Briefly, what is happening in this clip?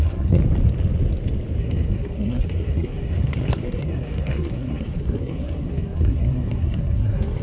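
Mountain bike riding on a dirt trail heard from a helmet camera: wind rumbling on the microphone and tyres rolling over dirt, with scattered clicks and rattles from the bike over bumps.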